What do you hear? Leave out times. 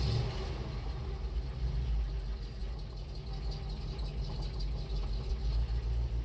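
GAZ-53 truck's V8 petrol engine idling steadily, heard from the cab.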